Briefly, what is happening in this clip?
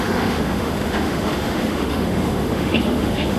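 Water lapping and gurgling against a kayak's plastic hull, with faint scattered small splashes over a steady low rumble.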